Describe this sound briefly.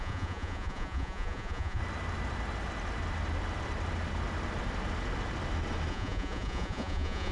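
A red passenger train passing over a level crossing.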